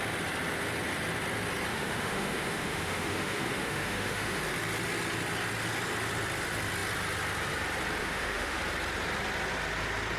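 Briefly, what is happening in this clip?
Bautz T600 combine harvester's engine running steadily as the machine drives along, with a dense mechanical clatter over the engine note.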